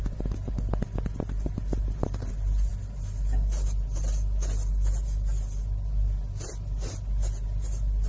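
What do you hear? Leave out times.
Fingers scratching and rubbing on two plain wooden blocks held close to the microphones, a dense run of fine, rapid scratchy strokes over a steady low hum.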